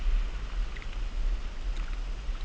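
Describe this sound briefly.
Low, fluttering rumble of wind buffeting the microphone out on a kayak.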